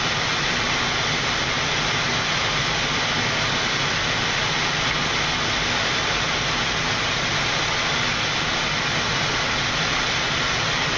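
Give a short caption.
Steady flight-deck noise of a Boeing 787 on short final approach: an even rushing hiss at a constant level.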